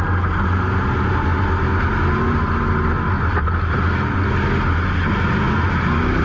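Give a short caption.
A dirt-track sportsman modified's GM 602 crate small-block V8, heard from inside the cockpit, running loud and steady.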